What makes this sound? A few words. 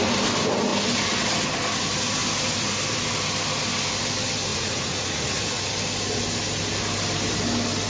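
floor grinder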